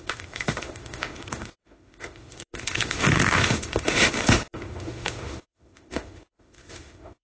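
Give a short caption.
Plastic packaging and cardboard of a toy doll food refill set being handled: crinkling and rustling in short, irregular bursts.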